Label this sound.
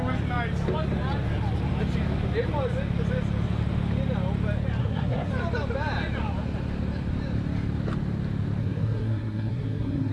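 car engine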